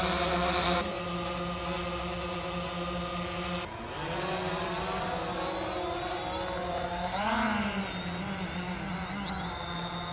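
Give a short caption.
DJI Phantom 4 Pro quadcopter's four rotors buzzing in flight, a steady hum of several tones.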